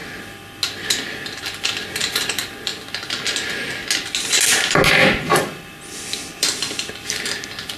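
Small metallic clicks and taps of a starter-motor through-bolt and a hand socket driver being handled as the bolt is started into the end cap, with a louder clatter of handling about four and a half seconds in.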